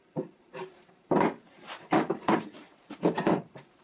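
A string of short wooden knocks and scrapes, about seven, the loudest about one and a half seconds in, as a plunge router's metal base is handled in a snug-fitting hole cut in a plywood board and lifted back out.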